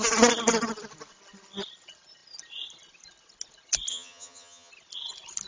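A flying insect buzzing close to the nest camera's microphone for about a second at the start, then faint sharp clicks and ticks as a golden eaglet tears at its prey on the nest, with short faint high chirps in the background.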